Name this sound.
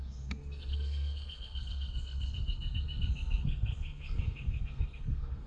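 bird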